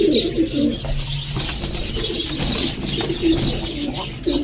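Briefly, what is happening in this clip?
Goly pigeons cooing continuously in their loft, overlapping low warbling coos from several birds.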